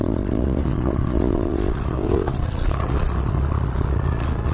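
A 2015 SSR 125cc pit bike's single-cylinder four-stroke engine running under throttle while riding. Its higher engine note drops away about two and a half seconds in, as the throttle eases.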